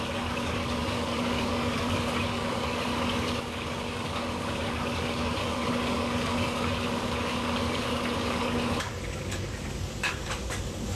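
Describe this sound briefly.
Water pouring steadily from a brass tap into a large stockpot of broth: a continuous splashing rush with a steady low hum.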